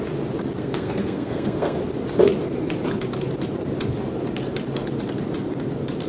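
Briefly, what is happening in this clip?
Courtroom room noise.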